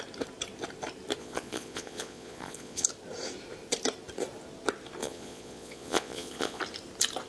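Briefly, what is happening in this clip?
Close-miked eating sounds of spicy marinated raw shrimp being chewed: wet chewing with a dense, irregular run of sharp clicks and crunches.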